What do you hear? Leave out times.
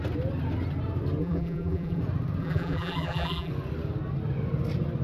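Busy street traffic and market bustle.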